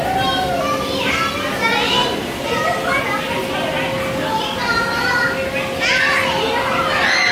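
Young children's voices: high-pitched chatter and calls from children at play, coming and going throughout.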